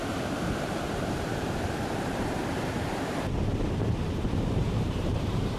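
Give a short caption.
Steady rush of sea water and wind.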